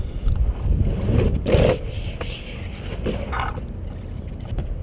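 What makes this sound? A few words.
skateboard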